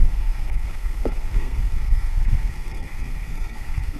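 Loud, uneven low rumble of handling noise, from a hand rubbing and bumping close to the camera's microphone.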